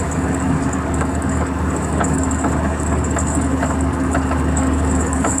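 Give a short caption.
Truck engine running steadily while driving, heard from inside the cab as a low drone with light rattles now and then.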